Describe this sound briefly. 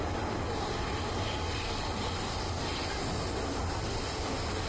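Interior running noise of an MTR M-Train (Metro-Cammell) subway car moving at speed through a tunnel. A loud, steady low rumble with wheel-on-rail noise holds without a break.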